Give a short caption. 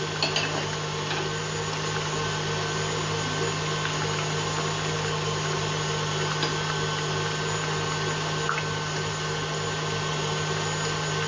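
Electric stand mixer running steadily, its motor humming as the beater mixes cake batter in a stainless-steel bowl, with a few light clicks scattered through.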